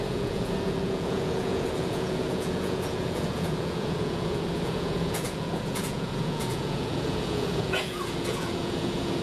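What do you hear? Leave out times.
Drivetrain of a 1994 TMC RTS bus, a Detroit Diesel Series 50 engine with an Allison VR-731 transmission, heard from inside the cabin while the bus drives.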